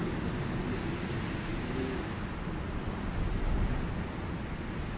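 Wind buffeting the microphone outdoors: a steady, deep rumbling noise that surges in a gust about three and a half seconds in.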